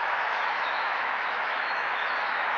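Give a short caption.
A steady outdoor background hiss with faint, distant bird chirps above it.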